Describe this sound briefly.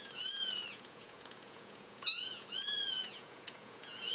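Very young kitten mewing.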